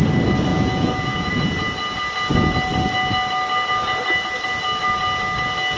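Dutch level-crossing warning bell ringing steadily as the crossing closes for an approaching train, the red lights flashing and the barrier arms coming down. A low rumble sits under it, loudest in the first three seconds.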